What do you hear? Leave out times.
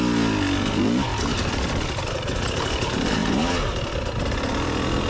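Dirt bike engines running, with the revs rising and falling several times.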